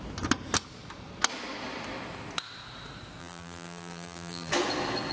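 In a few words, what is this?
key switch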